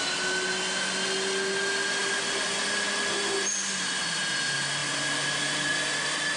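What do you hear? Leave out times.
Turbocharged Kia Picanto engine pulling under load on a chassis dynamometer, its pitch rising through the gears.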